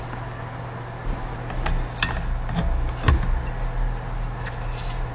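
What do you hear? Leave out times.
Handling noise as a solid state relay on a finned heat sink is pressed into the plastic base of a food dehydrator: scattered clicks, light knocks and rubbing of metal against plastic.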